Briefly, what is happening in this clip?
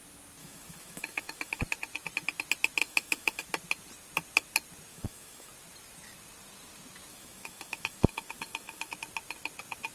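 Hand tool chopping into a log face as it is hewn flat.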